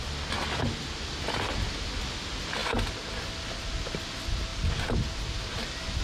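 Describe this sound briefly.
A water-flushing sludge bailer worked up and down inside a plastic well casing.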